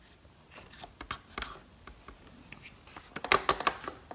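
Small plastic clicks and taps from handling the parts of a toy lip gloss kit, with a quick cluster of louder clicks about three and a half seconds in.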